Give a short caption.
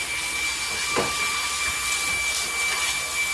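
Stick vacuum cleaner running steadily: a high, even whine over a rushing hiss of suction. A few short knocks come through.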